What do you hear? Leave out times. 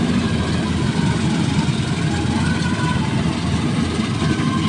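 Combine harvester running steadily while cutting wheat.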